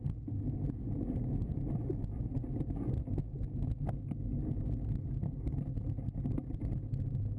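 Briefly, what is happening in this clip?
Steady low rumble of a fat-tyre mountain bike rolling over a leaf-covered dirt trail, picked up through the bike-mounted camera, with scattered knocks and rattles from bumps.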